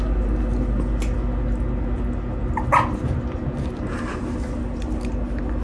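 A four-week-old Pomsky puppy gives one short, high yip about three seconds in, over a steady low hum.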